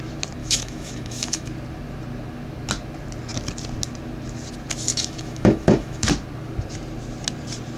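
Trading cards and clear plastic penny sleeves being handled: light scratching, sliding and crinkling of card and plastic, with three sharper clacks a little past the middle.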